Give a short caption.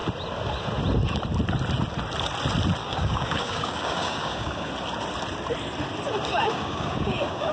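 Trout splashing and thrashing at the surface as they go after thrown fish food, over the steady rush of spring water flowing through a concrete hatchery raceway.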